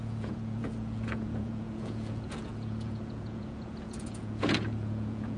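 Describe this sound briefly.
Steady drone of an unseen engine running at a constant speed.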